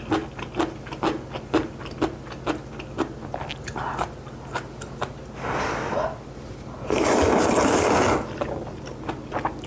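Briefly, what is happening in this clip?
Close-miked eating sounds.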